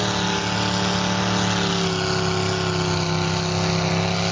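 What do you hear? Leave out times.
A lifted mud truck's engine at high revs as it powers through a mud pit.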